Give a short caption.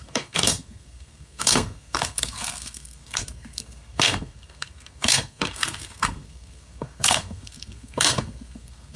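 A hand squeezing and pressing a big batch of fluffy white slime full of small foam beads: crackling and crunching throughout.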